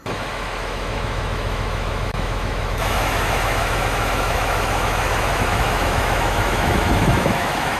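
Mitsubishi Fuso Aerostar city bus idling, its diesel engine running steadily. About two and a half seconds in, a loud, even hiss of air from the air suspension starts as the bus kneels. It runs for about five seconds and stops near the end.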